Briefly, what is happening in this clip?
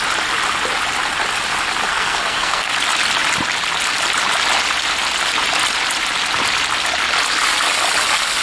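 Chicken deep-frying in hot oil: a steady, dense sizzling crackle.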